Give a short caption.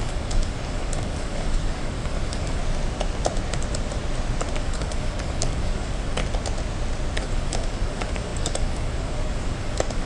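Typing on a computer keyboard: irregular, quiet keystroke clicks.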